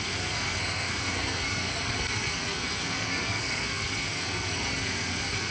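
A 30-kilo Toper TKM S30 coffee roaster running: a steady rushing noise over a low hum.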